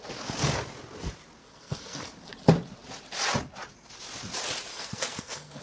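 Large cardboard box being pulled up and off a chest freezer: the cardboard scrapes and rustles in uneven swells, with a few knocks, the sharpest about two and a half seconds in.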